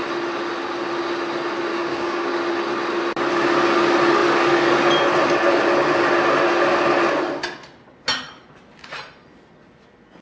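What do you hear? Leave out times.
Horizontal metal-cutting bandsaw switched on and running with a steady whir, its blade cutting through square steel tube.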